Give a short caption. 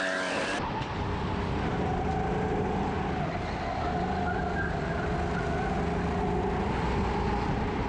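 Onboard sound of a rental kart's small engine running hard, its pitch rising and falling with the throttle through the corners.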